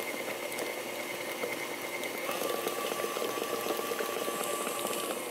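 Stand mixer beating choux paste while beaten eggs are poured in: faint wet slapping and squelching of the dough in the bowl. A faint steady hum steps down in pitch about two seconds in, and the sound gets a little louder from there.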